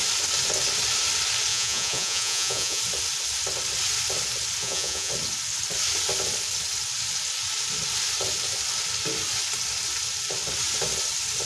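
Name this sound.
frying food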